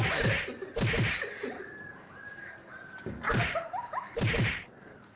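A kitten and a puppy squabbling, heard as short, sharp, hissy animal bursts: four in quick succession, then two more after a pause of about two seconds.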